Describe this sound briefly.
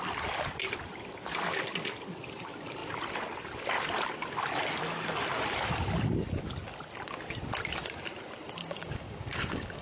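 Hands splashing and sloshing in shallow stream water, in irregular swishes and splashes.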